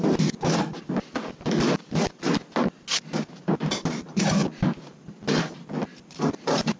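Clear packing tape being pulled hard off a handheld tape dispenser and stuck down across a wooden kayak's hull-and-deck seam, in an irregular run of short ripping pulls, about two a second.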